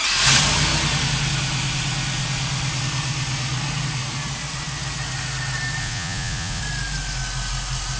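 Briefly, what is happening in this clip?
A 5.3-litre LS V8 starting up and settling into a steady idle.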